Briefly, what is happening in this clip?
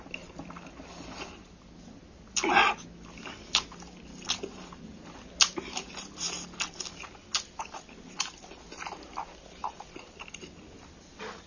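Close-up chewing and mouth sounds of a person eating pork curry with rice, with irregular wet smacks and clicks.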